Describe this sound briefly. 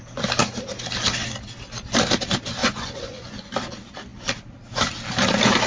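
Plastic parcel wrapping and tape being torn open by hand, with crinkling and rustling as a cardboard box is worked out of it; irregular bursts.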